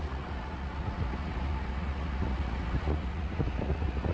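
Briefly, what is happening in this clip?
A car driving, heard from inside the cabin.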